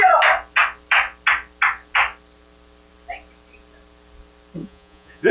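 A short run of about six evenly spaced, voice-like pulses, roughly three a second, over the first two seconds, then quiet.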